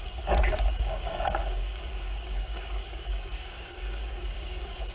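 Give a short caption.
Wind buffeting the microphone and water washing around the hulls of a Hurricane 5.9 Sport catamaran, with clatters and scrapes of the boat's gear and fittings.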